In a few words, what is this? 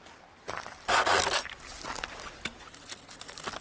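hand saw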